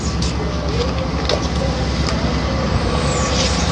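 Steady low rumble of a motor vehicle's engine running, with a few faint clicks over it.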